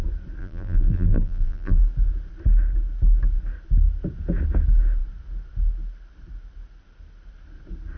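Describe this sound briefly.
A kayak moving over the water: heavy, irregular low rumbling buffets the microphone, and water splashes and knocks against the hull.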